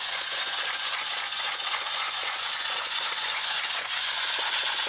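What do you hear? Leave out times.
Radio-controlled toy tarantula's small electric motor and plastic gearbox running as it walks, a fast, dense ratcheting click.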